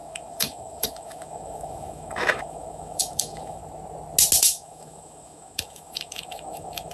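Small glass nail polish bottles being handled: scattered sharp clicks and taps, with a quick burst of three loud clicks about four and a half seconds in.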